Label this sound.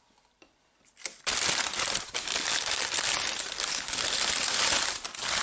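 paper bag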